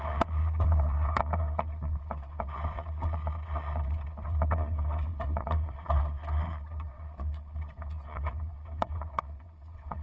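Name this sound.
sailboat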